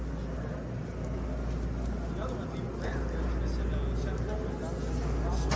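Indoor show-floor ambience: a steady low rumble under faint, indistinct voices in the distance. A brief louder noise comes near the end.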